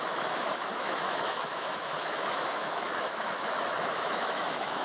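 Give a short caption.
Shallow rocky stream running steadily, its water rushing and splashing over stones in small rapids.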